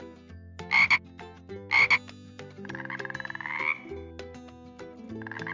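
Frog croaking: three short loud croaks about a second apart, then two longer buzzing calls that rise slightly in pitch.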